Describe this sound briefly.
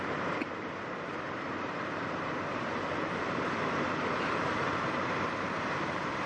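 Peterbilt semi-truck's diesel engine running steadily as the loaded flatbed rig moves off and drives away.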